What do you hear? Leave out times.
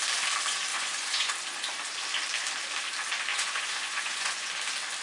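Sliced red onions sizzling and crackling as they drop into hot sesame oil in an iron kadai. The sizzle is loudest as they first hit the oil and eases a little as they are stirred with a wooden spatula.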